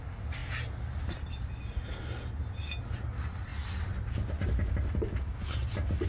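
A gloved hand gripping and rocking suspension parts under a 2001 Honda Civic, checking for play behind a clunk: rubbing and light clicks, with a few short squeaks about four and a half to six seconds in, over a steady low rumble.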